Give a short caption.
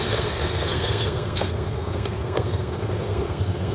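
Outdoor ambience.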